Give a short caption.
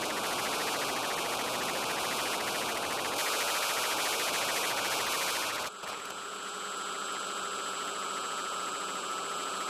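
Onboard audio of a small electric FPV aircraft in flight.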